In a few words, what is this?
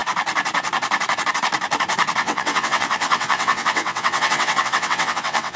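grater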